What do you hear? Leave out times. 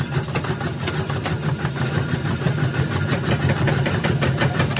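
Power hammer pounding a red-hot pick-axe blank in rapid, even blows, over the steady hum of the running machine.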